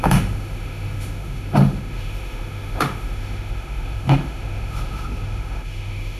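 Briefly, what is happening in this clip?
Pieces of dark chocolate dropped one at a time into a stainless steel bowl on butter.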